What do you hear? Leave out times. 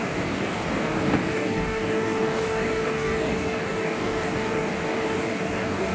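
Steady whirring hum of running cooling fans and electrical equipment.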